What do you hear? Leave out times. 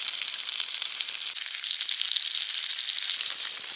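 Sausage and egg frying in a small non-stick pan over a twig fire, a steady high sizzle.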